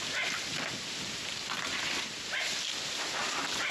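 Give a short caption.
A dog barking repeatedly, a string of short, irregular barks.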